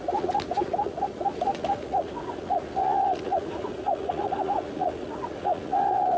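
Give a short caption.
Puyuh kebun quail calls, most likely a recording played from a small lure speaker hidden beside the snares.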